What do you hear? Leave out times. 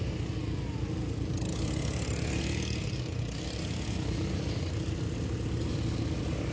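Several ATV quad-bike engines running and revving as the quads ride past.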